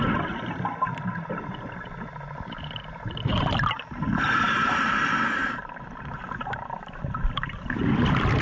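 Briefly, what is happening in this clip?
Scuba diver breathing through a regulator underwater.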